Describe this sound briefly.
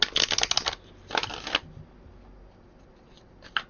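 A deck of oracle cards being shuffled by hand.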